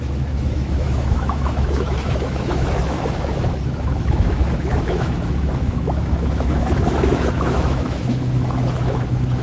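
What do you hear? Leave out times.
Steady low drone of a motorboat engine, with small waves lapping at the shore and wind swelling and easing.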